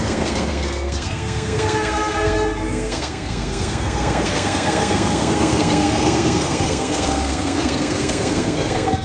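Diesel-electric locomotives passing at speed, a heavy rumble with wheel noise on the rails. A multi-tone train horn blast sounds about one and a half seconds in, lasting a second or so, and another horn starts near the end.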